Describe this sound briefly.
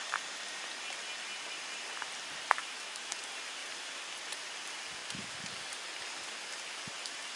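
Outdoor nature ambience: a steady, even hiss with faint thin high tones in it, broken by a few sharp clicks.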